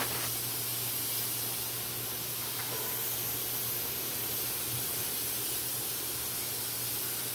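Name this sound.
fogger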